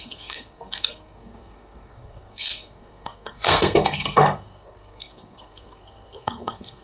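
Sharp metal clicks and clinks from a box wrench on a spinning reel's rotor nut as it is loosened and taken off the main shaft, with a louder clatter of clicks about three and a half seconds in.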